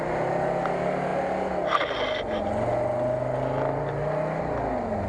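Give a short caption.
Off-road 4x4 engine revving up and falling back again and again, about six surges, as the vehicle struggles in a flooded bog rut with its wheels churning water and mud.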